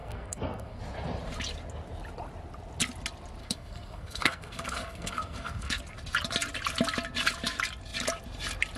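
Live fish flapping and splashing in a little water inside an aluminium pot. Wet slaps and splashes come a few at a time at first, then turn rapid and almost continuous about halfway through.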